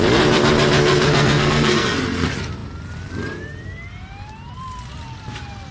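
A motorcycle trike's engine runs loud with fast, even pulsing as it passes close, then fades about two seconds in. After that a siren wails faintly in one slow rise and fall.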